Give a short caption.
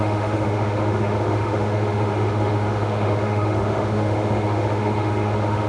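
A steady low mechanical hum with a buzzing edge, like a small motor running without change.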